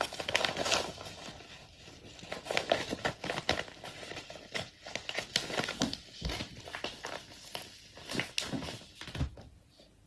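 Yellow mailer envelope being torn open and crinkled by hand: a dense run of crackles and rips that stops about a second before the end.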